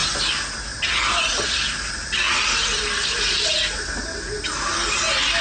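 SodaStream home soda maker carbonating a bottle of water: carbon dioxide hisses into the bottle in about four pushes of a second or so each, with the water bubbling and gurgling.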